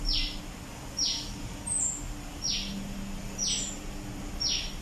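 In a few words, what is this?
bird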